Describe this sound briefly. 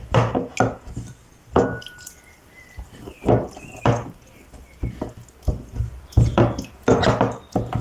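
Wooden pestle pounding common dock leaves in water in a ceramic bowl.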